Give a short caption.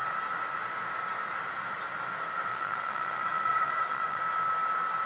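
HO-scale model trains running on a layout.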